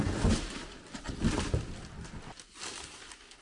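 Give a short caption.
Cardboard box handled and opened: knocks and scrapes of cardboard as the lid is lifted.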